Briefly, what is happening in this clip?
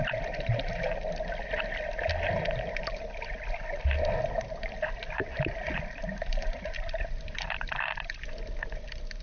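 Underwater sound of shallow reef water picked up by a camera in a waterproof housing: a muffled, steady wash with many scattered short clicks and frequent low thumps.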